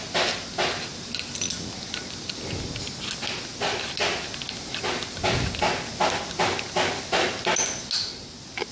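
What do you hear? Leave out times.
Small metal hardware clicking and clinking as the bolt and keeper are fitted onto a new idler pulley.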